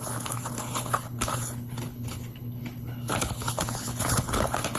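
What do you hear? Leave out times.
A yellow padded paper mailer being pulled open by hand, crinkling and crackling.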